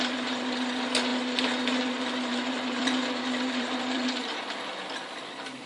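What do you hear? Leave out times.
Metal lathe running with a steady motor hum.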